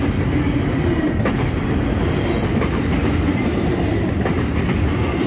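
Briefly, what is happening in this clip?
Freight train of empty intermodal well cars rolling past close by: a loud, steady rumble of steel wheels on rail with frequent clicks as the wheels cross rail joints.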